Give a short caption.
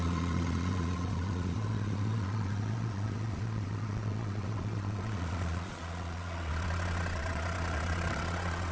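New Holland 3630 tractor's diesel engine running steadily while driving.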